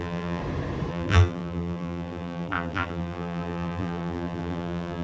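A cooking utensil knocks sharply once against a pot, then gives two light clinks about a second and a half later, over a steady low hum.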